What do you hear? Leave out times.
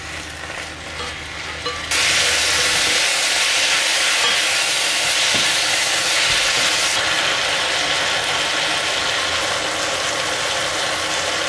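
Food sizzling in a hot frying pan.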